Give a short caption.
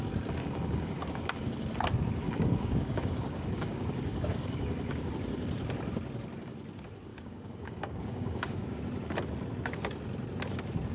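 Wind noise on the microphone, with scattered sharp clicks and creaks of footsteps on a bamboo walkway.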